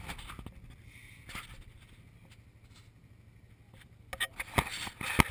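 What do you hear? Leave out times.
Knocks, clicks and rustling of a small action camera being handled and set down in grass, in two bursts.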